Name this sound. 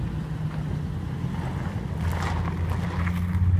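car engine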